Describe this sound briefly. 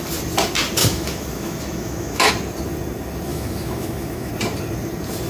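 Scattered clicks and light knocks of a hand screwdriver turning screws into a flat-screen TV's stand legs.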